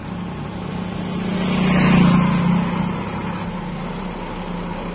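A road vehicle drives past close by; its sound swells to a peak about two seconds in and then fades, over a steady low engine hum.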